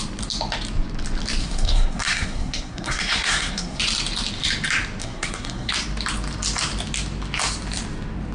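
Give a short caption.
Foil wrapper of a Pokémon card booster pack being torn open and crinkled by hand: a string of irregular crackles and rustles.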